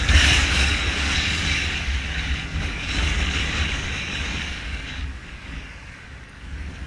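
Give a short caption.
Wind rushing over a helmet-mounted camera's microphone on a moving scooter, with a low rumble underneath.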